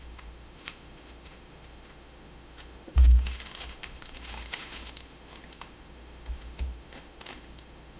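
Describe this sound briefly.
Trading cards being gathered and handled on a table.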